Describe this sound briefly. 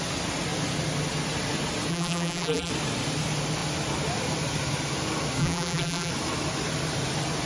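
High-pressure water jets of an Istobal M'Start rollover car wash spraying a car: a steady hiss of spray over a low, steady pump hum.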